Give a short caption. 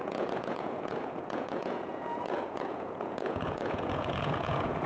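Fireworks display: aerial shells bursting one after another with sharp bangs and crackling.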